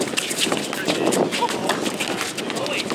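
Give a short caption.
Basketball players running on an outdoor hard court: a patter of quick sneaker footfalls and scuffs, with players' voices calling out.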